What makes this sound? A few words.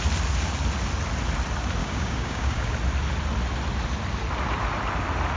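wind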